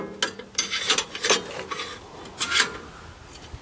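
Steel hinge rod of a John Deere 2720 tractor's seat bracket being worked loose and handled: a sharp metallic clink that rings briefly at the start, then a run of scrapes and clicks of metal on metal.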